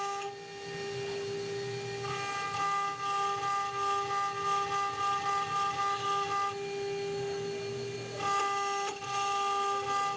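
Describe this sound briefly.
CNC router spindle running with a steady high whine while its engraving bit cuts into a brass plate.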